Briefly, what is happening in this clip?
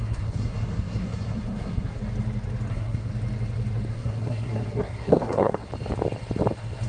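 Supercharged 5.3-litre V8 in a 1968 Chevy C10 idling steadily.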